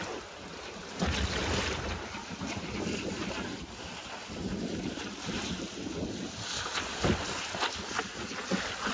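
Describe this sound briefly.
Wind buffeting the microphone over choppy sea, with waves splashing against the hull of a small boat.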